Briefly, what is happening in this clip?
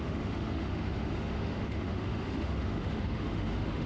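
Steady low rumbling background noise of a classroom with no one speaking, even throughout with no distinct events.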